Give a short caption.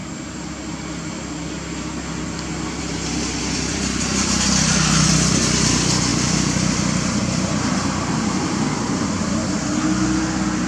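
Motor traffic passing.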